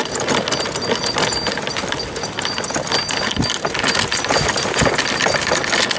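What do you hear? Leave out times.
Single-dog Sacco cart rattling steadily as it rolls along a dirt trail, a dense, fast clatter from its metal frame and wheels.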